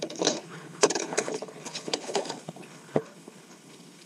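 Fishing rods and spinning reels handled on a plastic kayak deck close to the microphone: a run of clicks, knocks and rustles for nearly three seconds, then one sharp knock a little after three seconds.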